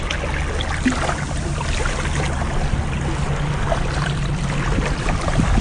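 Small waves lapping and fizzing gently at the water's edge on a sandy beach, over a steady low rumble.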